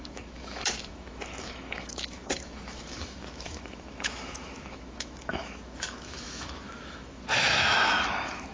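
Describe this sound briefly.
Close-miked chewing of soft instant black-bean noodles (Chapagetti): wet mouth clicks and smacks at an uneven pace.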